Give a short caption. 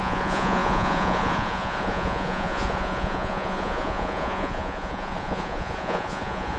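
Hino tractor-trailer's diesel engine running as the rig drives off slowly, with road noise. The engine note rises and falls.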